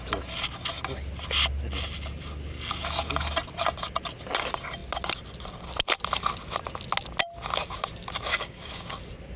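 Handling noise on a small action camera being fixed onto a dog's back: rubbing and scraping against the camera, with a run of sharp clicks and knocks in the middle, the loudest two close together about six and seven and a half seconds in.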